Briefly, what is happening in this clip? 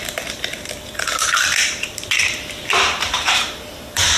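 Eggs being cracked one after another over a glass mixing bowl.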